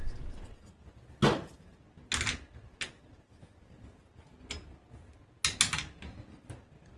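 Scattered clicks and light knocks of a small hand tool and metal parts as the grip screw of an airsoft AK is driven in, about seven in all, with a dull low bump at the start that is the loudest sound.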